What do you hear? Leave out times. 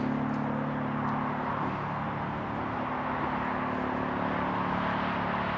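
Steady outdoor background: a low engine-like hum under an even rush of distant traffic, with little wind noise on the microphone.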